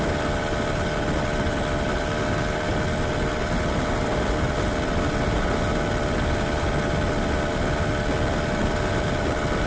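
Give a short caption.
80cc two-stroke motorized bicycle engine running at a steady cruising speed.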